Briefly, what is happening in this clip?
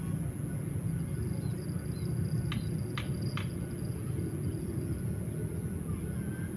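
Outdoor lakeside ambience.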